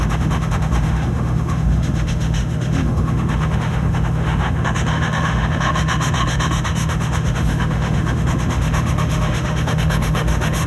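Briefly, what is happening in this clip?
Oil pastel being rubbed and blended on sketchbook paper, a soft, shifting scratching, over a steady low hum.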